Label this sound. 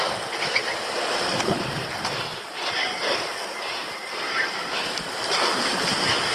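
waves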